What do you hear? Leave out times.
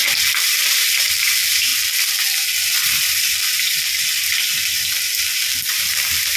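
Chopped onions sizzling in hot oil in a kadhai, just tipped in: a steady frying hiss that slowly eases off.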